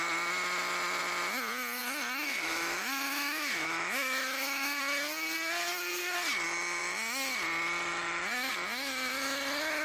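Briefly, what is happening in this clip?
Thunder Tiger Tomahawk BX 1/8-scale nitro buggy's small glow engine revving up and down in quick bursts as it is driven, settling to a steady idle a few times between the revs.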